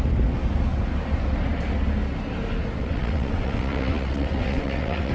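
Steady noise of motor vehicles passing on a city street, strongest in the low end, with a hissier, tyre-like sound building in the second half.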